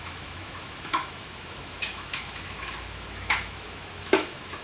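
Several short, sharp metallic clicks as fingers pry at the ring-pull tab on the lid of a coconut milk can; the loudest click comes a little over four seconds in.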